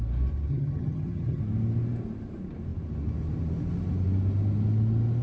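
Nissan Patrol Y60's engine pulling away and accelerating, heard inside the cabin: its pitch rises, drops at a gear change about two seconds in, then rises again.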